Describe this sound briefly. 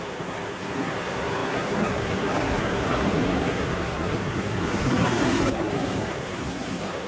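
Ocean surf breaking and washing up a sandy beach, with wind buffeting the microphone.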